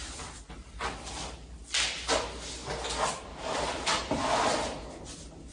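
Clunks and rustling as a pair of plate-loaded dumbbells is handled and a man settles back onto a flat weight bench, with one sharp knock about one and a half seconds in.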